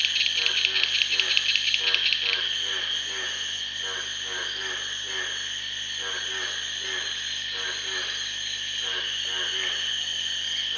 Koforidua, Ghana - Suburban Ghana Soundscapes 5: the Pond
A part of field recordings for soundscape ecology research and exhibition.
Rhythms and variations of vocal intensities of species in sound. Hum in sound comes from high tension cables running near the pond.
Recording format: Binaural.
Recording gear: Soundman OKM II into ZOOM F4.
Date: 22.04.2022.
Time: Between 00 and 5 AM.